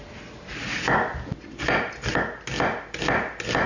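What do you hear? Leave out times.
A chef's knife slicing mushrooms on a wooden cutting board.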